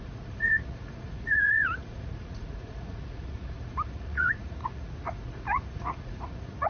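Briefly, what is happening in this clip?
Very young puppies squeaking and whimpering in a den.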